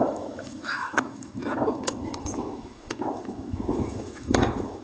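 Distant New Year's fireworks: irregular sharp bangs and pops, the loudest about four and a half seconds in.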